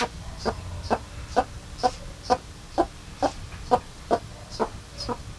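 Red-footed tortoise clucking like a chicken: a steady series of short, soft clucks, about two a second.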